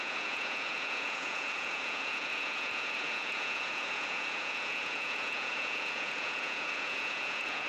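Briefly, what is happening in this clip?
Tugboat engine room with its main diesel engine, about 1,500 horsepower, running: a deafening, steady din that does not change.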